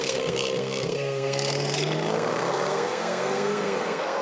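A Range Rover Sport V8 running without catalytic converters and a Stage 2 VW Golf R accelerate hard side by side from a standing start. Their engine pitch climbs and then drops back with each upshift, and the Range Rover's exhaust is very loud.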